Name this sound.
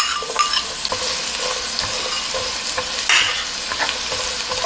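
frying food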